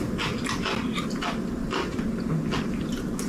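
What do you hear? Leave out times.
A person eating at a table: faint chewing and scattered light clicks of chopsticks and a spoon against ceramic dishes, over a steady low room hum.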